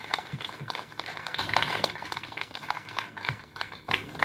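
Audience applauding, the clapping dying away at the end.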